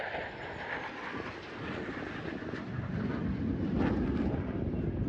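Fighter jet engines roaring as the jets fly past, a loud steady noise that deepens into a stronger rumble about two and a half seconds in.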